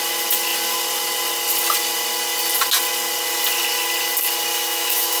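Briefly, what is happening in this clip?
Aerosol spray can of primer hissing in a long steady spray.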